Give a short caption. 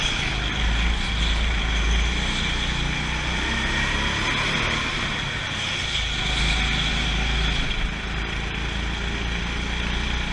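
Rental go-kart engine, heard onboard, running at speed on an indoor track, its pitch rising and falling as the throttle is opened and eased through the corners.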